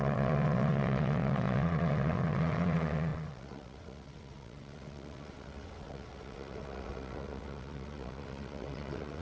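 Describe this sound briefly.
A seismic thumper truck's engine runs loudly and steadily.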